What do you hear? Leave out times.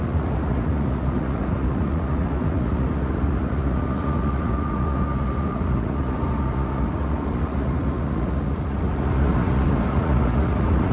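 Steady hum and rumble of a large, empty subway station's machinery.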